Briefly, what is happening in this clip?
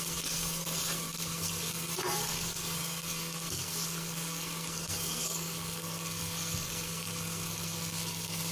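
Chopped okra frying in a nonstick kadhai, sizzling as a steel spatula stirs and scrapes it, with frequent irregular clicks of the spatula against the pan. A steady low hum runs underneath.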